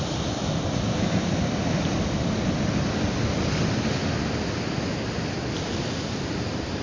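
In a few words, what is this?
ocean surf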